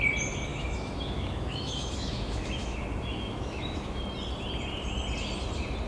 source of the river Wuhle, and also a start of a project about this river, which flows 15km through Berlin until it runs into the river Spree.
(SD702, AT BP4025)
Ahrensfelde, Germany, 28 March 2015, 15:10